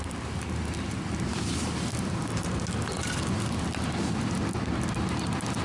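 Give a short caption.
Campfire of burning sneakers crackling.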